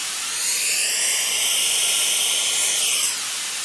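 Steady noise like white noise from a studio loudspeaker, picked up by a microphone. From about half a second in until near the end, comb-filter notches sweep down and back up through it, a slightly louder sweeping whoosh. It is an acoustically caused comb filter: the time delay of a sound reflection is mixed with the direct sound.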